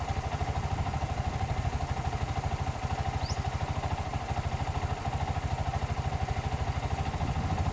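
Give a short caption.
A motor vehicle's engine idling steadily close by: a low, rapidly pulsing rumble with a steady hum above it.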